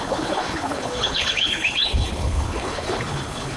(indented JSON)
{
  "title": "Namatjira NT, Australia - Ellery Creek Big Hole",
  "date": "2015-09-27 15:00:00",
  "description": "Tourists take a dip at the water hole - Recorded with a pair of DPA 4060s, Earthling Designs PSMP-1 custom preamps and an H4n.",
  "latitude": "-23.78",
  "longitude": "133.07",
  "altitude": "672",
  "timezone": "Australia/Darwin"
}